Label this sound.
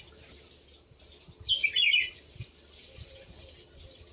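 bird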